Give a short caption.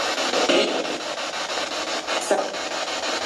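Spirit box (radio-sweep ghost box) putting out continuous hissing static as it scans through radio stations, broken by brief clicks and short snatches of voice-like sound.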